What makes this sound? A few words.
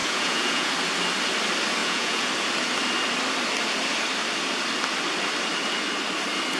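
ambient noise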